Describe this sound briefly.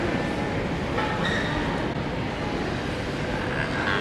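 Steady rumble of a large airport terminal hall's background noise, even throughout.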